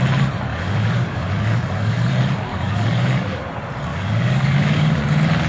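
Demolition derby car engines revving hard as the cars push against each other, the pitch rising and falling and climbing steadily near the end.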